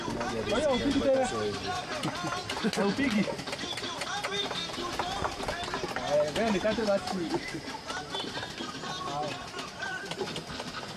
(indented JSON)
{
  "title": "Rombo, Tanzania - kitchen tent",
  "date": "2011-07-16 15:02:00",
  "description": "Porters on Mt Kilimanjaro cook all the food for the people who pay to climb the mountain. This recording starts outside the kitchen tent, then goes inside the tent, then leaves the tent.",
  "latitude": "-3.07",
  "longitude": "37.32",
  "altitude": "4533",
  "timezone": "Africa/Dar_es_Salaam"
}